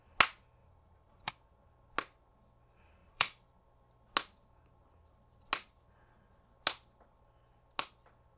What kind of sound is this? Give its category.
Sound effects > Human sounds and actions